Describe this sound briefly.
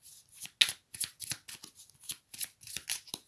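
Deck of oracle cards shuffled by hand: rapid papery strokes of cards sliding over each other.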